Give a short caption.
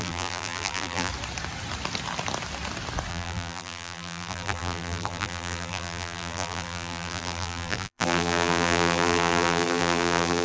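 Rain falling on a flooded street, with scattered close raindrop ticks.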